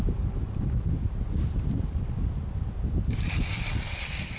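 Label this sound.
fishing reel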